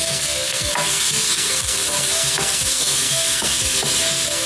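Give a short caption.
Diced chicken and onion sizzling in hot oil in a stainless steel sauté pan, stirred with a wooden spoon that clicks against the pan now and then.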